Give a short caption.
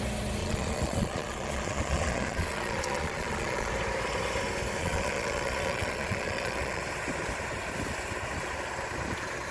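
Diesel engine of a Ponsse Buffalo forwarder idling steadily.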